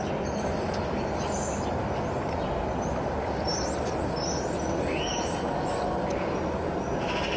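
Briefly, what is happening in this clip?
Small birds chirping, many short high calls scattered throughout, over a steady background of outdoor noise.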